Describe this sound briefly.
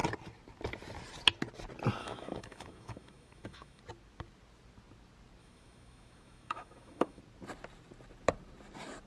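A metal pick tool prying and scraping at the plastic cover cap on a car headliner grab handle mount, giving irregular sharp clicks and short scrapes.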